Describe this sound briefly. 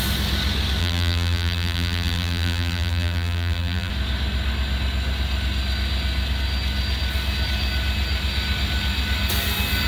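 A Union Pacific freight train rolling past.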